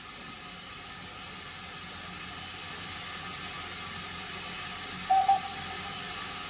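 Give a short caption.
Steam locomotive pulling away.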